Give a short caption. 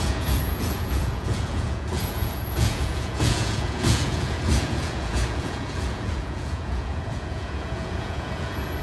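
Freight cars of a long CN freight train rolling past close by: a steady low rumble of steel wheels on rail, with irregular clacks as the wheels cross rail joints and faint high wheel squeals now and then.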